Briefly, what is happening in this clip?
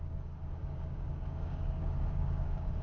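Semi-trailer truck's diesel engine and road noise heard inside the moving cab: a steady low drone with a thin high whine over it.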